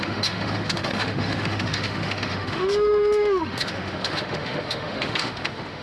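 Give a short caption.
Dodge Ramcharger driving a rough dirt track in four-wheel-drive low range: a steady engine drone, with the body knocking and rattling over the bumps.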